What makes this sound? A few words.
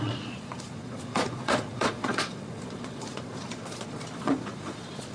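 knock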